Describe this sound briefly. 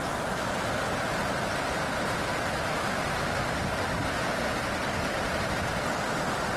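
Steady rushing of the Hagoromo waterfall mixed with falling rain, an even wash of water noise that does not change.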